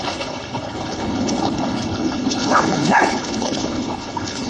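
A dog barks twice, about two and a half seconds in, the second bark the louder, over the steady rush of shallow river water and splashing.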